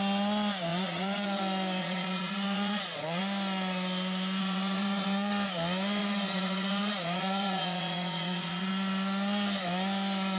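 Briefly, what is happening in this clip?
Stihl MS250 two-stroke chainsaw crosscutting a felled sengon log. It starts quieter.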